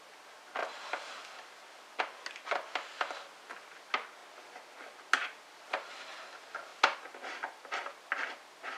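Irregular light metallic clicks and ticks, a few a second, as a reloading die is turned and handled in the threaded top of a single-stage press while the crimp is being set.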